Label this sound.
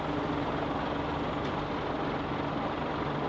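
truck engine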